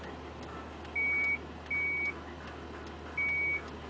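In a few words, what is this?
reversing alarm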